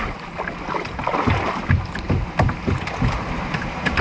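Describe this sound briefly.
Splashing and wading through shallow water, with scattered knocks and scrapes as a plastic kayak is hauled over a stony streambed to the mouth of a culvert.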